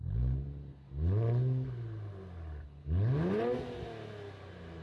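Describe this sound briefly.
Infiniti Q60's 3.0-litre twin-turbo V6 (VR30DDTT) free-revving through an MBRP cat-back exhaust while the car stands still. About nine sharp throttle blips, mostly in pairs, each shooting up quickly and falling back to idle.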